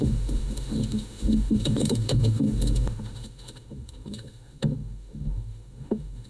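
Small waves slapping and lapping against the fibreglass hull of a drifting bay boat, in a dense run of low knocks that eases about halfway through, leaving only a few separate knocks.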